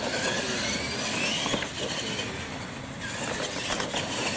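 R/C monster trucks racing on concrete, their motors whining and rising in pitch as they accelerate, with tyre noise and a couple of sharp knocks from the trucks hitting the ground.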